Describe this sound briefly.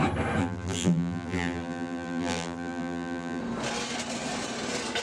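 Okuma CNC lathe spindle turning a 304 stainless steel rod, a steady machine hum with a high whine, while a grooving tool cuts the rod.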